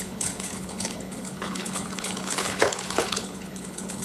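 Frozen whole tomatoes knocking together as they are packed into a plastic zip-top bag on a kitchen scale, with the bag rustling. There are a few sharp knocks, the loudest about three seconds in, over a steady low hum.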